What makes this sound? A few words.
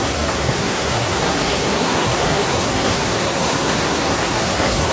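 waterfall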